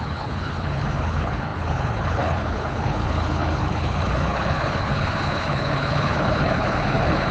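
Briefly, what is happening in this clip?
Steady low rumble of heavy vehicle machinery with a faint constant high whine, while a new Alstom (Bombardier) E2 tram moves slowly off along the tram tracks.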